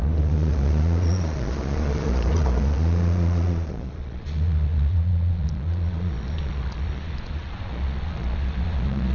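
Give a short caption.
City traffic heard from a bicycle: the engines of nearby heavy vehicles rumbling and revving.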